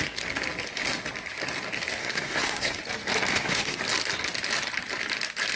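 Low-level irregular crinkling and crackling rustle, with no steady tone.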